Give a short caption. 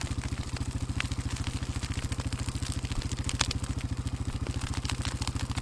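An engine idling steadily, with scattered sharp crackles over it.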